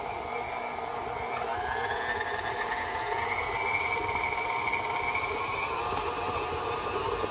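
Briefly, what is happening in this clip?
KitchenAid Classic stand mixer running, its flat beater churning a thick frosting filling in a steel bowl.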